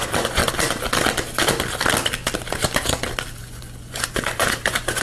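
A tarot deck being shuffled by hand: a quick, irregular run of card snaps and rustles that eases off briefly about three seconds in, then picks up again.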